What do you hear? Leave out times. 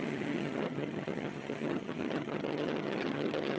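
Ocean surf breaking on a beach, with wind buffeting the microphone.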